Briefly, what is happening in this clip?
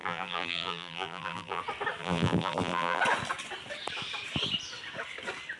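A flock of brown chickens clucking and chattering continuously, many short overlapping calls.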